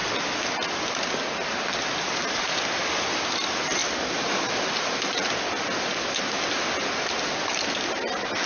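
Steady rushing of a river running high after a storm, with a few light clicks over it.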